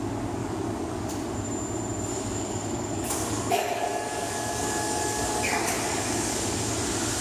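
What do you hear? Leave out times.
Overhead crane in a fabrication shop running with a steady mechanical rumble as it holds a steel plate on its chains.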